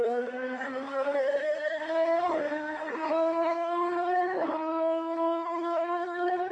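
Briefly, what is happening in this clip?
Sahur wake-up siren wailing. Its pitch climbs slowly with three small sudden jumps.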